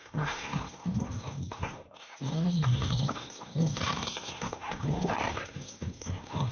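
Dogs play-wrestling, with a German shorthaired pointer making the funny vocal noises she makes when she wrestles: low, pitched grumbling sounds in several bouts with short breaks between them.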